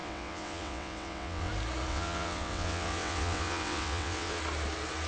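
Lada Niva's four-cylinder petrol engine pulling under load at low speed as the car crawls over boards and rubble, getting louder about one and a half seconds in.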